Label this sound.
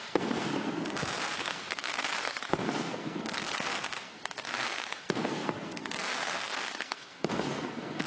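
fireworks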